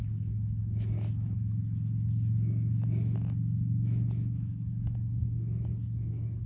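A steady low mechanical hum, like an engine running, with a few faint rustles over it.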